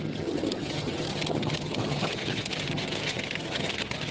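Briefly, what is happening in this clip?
Black Cat 1.21 Gigawatt firework fountain spraying sparks with a dense, continuous crackle.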